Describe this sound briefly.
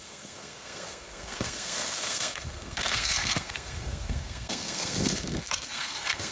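Snowboard sliding and scraping across packed snow, with crunching and a few sharp knocks along the way.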